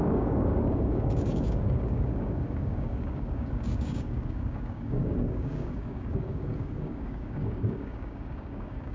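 Horror ambience: a sudden low boom that settles into a deep, thunder-like rumble, slowly fading. A faint high whine runs under most of it, and two brief static crackles come about one and three and a half seconds in.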